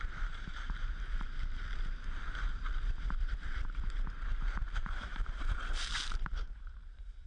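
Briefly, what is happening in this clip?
Wind buffeting the camera microphone, mixed with the hiss and scrape of skis on packed snow during a fast run down a ski slope.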